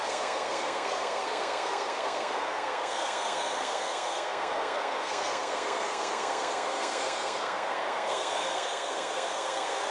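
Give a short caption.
JR Kyushu A-Train, a KiHa 185-series diesel railcar, pulling in along the platform and drawing up alongside.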